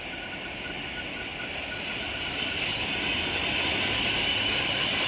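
Diesel locomotive GL109 approaching at the head of a train, its engine and wheels on the rails growing steadily louder as it nears.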